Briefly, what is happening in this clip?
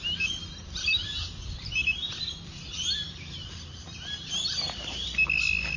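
Small birds chirping throughout.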